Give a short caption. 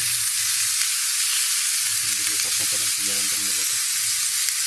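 Hot dogs and napa cabbage sizzling steadily on a round stovetop grill pan.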